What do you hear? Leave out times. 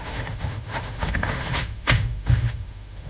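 Close-up handling sounds of stiff paper being moved about: rubbing and scraping with irregular sharp knocks.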